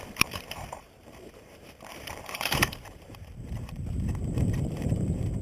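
Leafy brush and twigs rustling and snapping against a person pushing on foot through dense undergrowth, with a few sharp snaps. A low rumbling noise grows louder in the second half.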